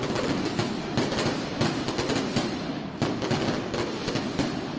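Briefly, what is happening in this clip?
Aerial fireworks bursting overhead in a dense, continuous run of bangs and crackling, with no let-up.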